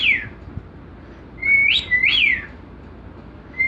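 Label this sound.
cockatiel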